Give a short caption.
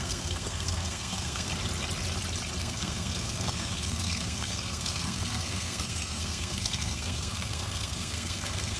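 Diesel fuel, used as a crankcase flush, pouring in a steady stream out of the drain hole of a 5.3L LS V8's oil pan.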